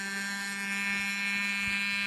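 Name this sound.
RC helicopter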